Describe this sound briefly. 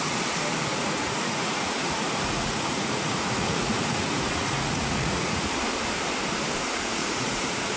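Heavy rain pouring down in a steady, even rush with no breaks.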